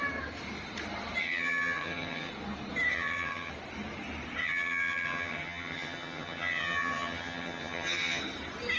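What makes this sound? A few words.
cat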